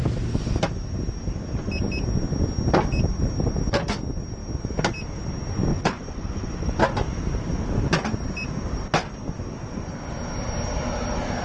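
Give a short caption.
Riding noise from a camera mounted low on a moving Gotway MCM4 electric unicycle: wind on the microphone and tyre rumble on asphalt.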